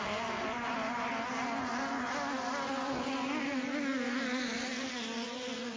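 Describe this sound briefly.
Engines of turbocharged racing longtail boats running flat out at high revs.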